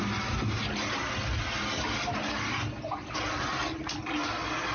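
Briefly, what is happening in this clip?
Water running and splashing steadily in a filled bathtub.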